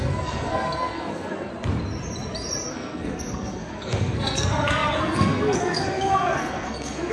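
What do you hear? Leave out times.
Basketball bouncing on a hardwood gym floor, a few irregular thuds, with sneakers squeaking on the court and the sound echoing around the hall.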